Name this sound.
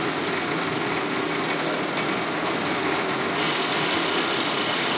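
metal lathe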